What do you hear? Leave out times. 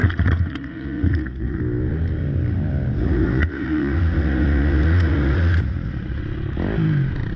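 Motocross bike engine heard from the rider's helmet camera, its pitch climbing and falling again and again as the throttle is worked through gears and corners.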